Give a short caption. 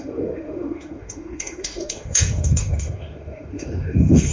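Metal rope-rescue hardware clicking and clinking as an ascender and carabiners are clipped and handled on the rope, in scattered short clicks throughout.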